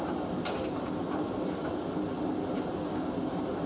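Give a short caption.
Hoover VHV680C vented tumble dryer running, its drum and fan giving a steady drone with a low hum.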